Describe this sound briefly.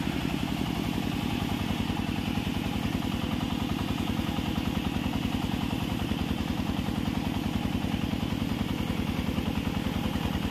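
A band sawmill running steadily as a long squared timber is fed through its vertical blade to rip a board. It makes a continuous, even machine drone with a fast, regular pulse and no pauses.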